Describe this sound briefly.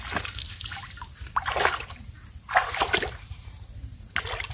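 Shallow pond water sloshing and splashing in irregular bursts as a person wades through it and sweeps a dip net.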